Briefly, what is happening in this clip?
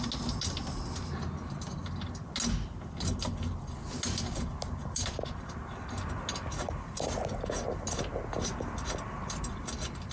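Light, scattered clicks and knocks of hand work on a skid steer door: screws being started by hand and small parts handled against the metal frame.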